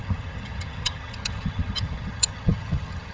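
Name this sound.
carabiner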